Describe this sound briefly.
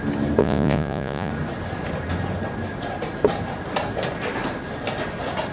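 Sharp, irregular clicks of chess pieces being set down and a chess clock being pressed in a fast blitz endgame, over steady hall ambience with a faint constant high whine.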